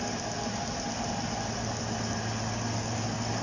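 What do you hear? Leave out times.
Claas Tucano 320 combine harvester running at work in a rapeseed crop.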